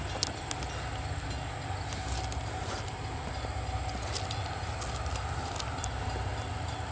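Metra diesel locomotive approaching from a distance: a steady low rumble with a faint constant hum and scattered small clicks.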